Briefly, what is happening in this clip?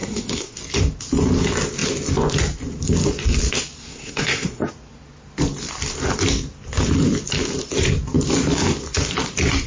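Hands kneading and squishing a big lump of slime full of small beads and sequins, making dense, irregular squelching and crackling.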